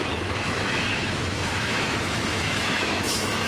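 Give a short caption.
Freight train's intermodal well cars and autorack cars rolling past, steel wheels clacking over rail joints in a steady, loud run of noise.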